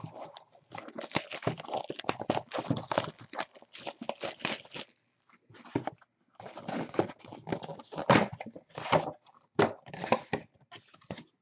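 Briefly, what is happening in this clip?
Plastic shrink wrap being slit and torn off a 2014 Topps Finest Football hobby box, crinkling and crackling in irregular bursts.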